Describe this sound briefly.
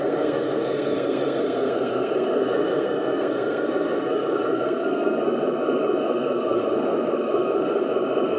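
Simulated truck diesel engine running from the sound module of a radio-controlled MAN 8x8 model tipper truck, steady with slight rises and falls in pitch.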